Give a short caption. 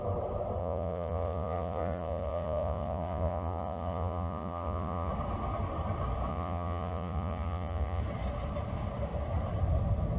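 Diesel engines of rail-mounted track maintenance machines running as they approach over the bridge.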